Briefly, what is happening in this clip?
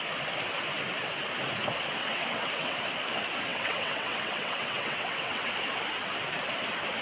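Fast rocky mountain stream rushing over boulders in a steady full whitewater rush, with a few faint clicks.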